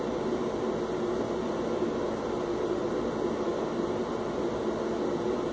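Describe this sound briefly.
Steady mechanical hum with an even hiss underneath, unchanging throughout.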